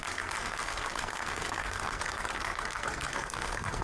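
Audience applauding: a dense, steady clatter of many hands clapping.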